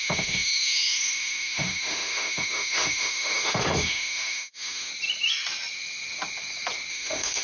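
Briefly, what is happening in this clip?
A steady high-pitched insect chorus, with many short, sharp knocks and clicks scattered through it.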